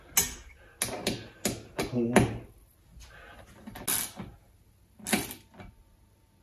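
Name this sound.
screwdriver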